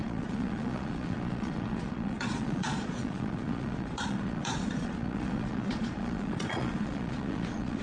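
A person eating with his fingers from a plate: about five short, sharp clicks and clinks, the loudest near the end, over a steady low hum.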